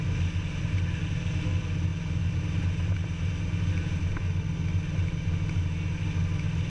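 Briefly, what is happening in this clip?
Motorcycle with a sidecar cruising at a steady speed: the engine runs evenly under a constant rush of wind and road noise.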